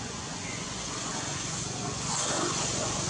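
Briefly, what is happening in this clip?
A motor vehicle's engine running steadily at a distance, a low hum that grows a little louder.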